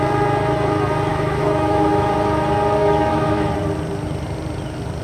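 Train horn sounding one long chord of several steady tones that fades out about three and a half seconds in. A low steady rumble runs underneath.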